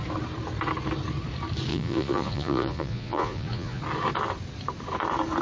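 Pencil scratching across rough-sawn wooden boards as it is swung round on a string tied to a nail, used as a compass to draw a circle. The sound is faint and comes as short, irregular scrapes and clicks.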